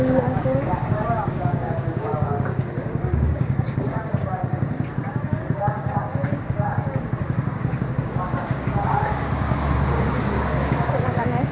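Indistinct voices and the general bustle of a busy market stall, with crackling of plastic snack bags being handled over a steady low hum.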